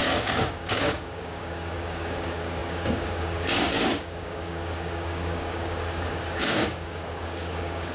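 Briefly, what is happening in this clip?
Cordless drill-driver running screws into a canoe's vinyl gunwales in short bursts.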